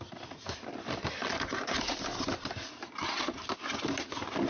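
Cardboard box flaps being pulled open and folded back by hand: steady rustling and scraping of cardboard packaging, with many small clicks.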